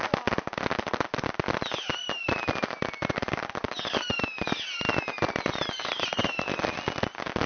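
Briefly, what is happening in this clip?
A box packed with bottle rockets firing off en masse: a dense, continuous crackle of pops and bangs, with several whistles falling in pitch.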